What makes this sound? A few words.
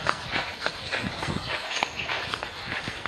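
footsteps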